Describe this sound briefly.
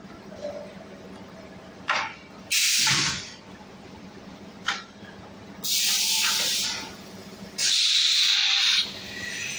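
Blow-moulding machine's compressed air and pneumatics.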